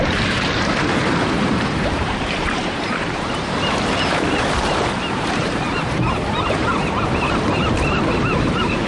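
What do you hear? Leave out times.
Ocean swell sloshing and splashing around a sea kayak.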